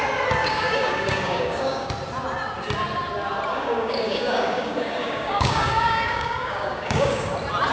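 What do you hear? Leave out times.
Players' voices calling and chatting in a large, echoing sports hall, with repeated sharp thuds of a ball being hit and bouncing on the court during a volleyball game.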